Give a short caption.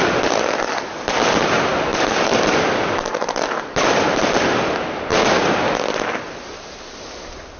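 Wolff Shanghai and BonFireworks Misterio firework cakes, chain-fused, firing shot after shot.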